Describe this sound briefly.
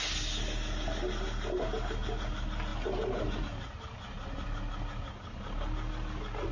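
Heavy diesel earthmoving machinery working.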